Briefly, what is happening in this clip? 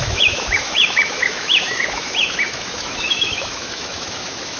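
Masala-coated murrel fish steaks sizzling in shallow oil in an iron pan.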